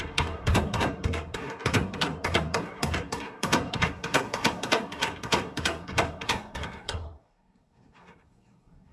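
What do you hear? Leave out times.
A hand tool working a brass pipe fitting on a steel hull.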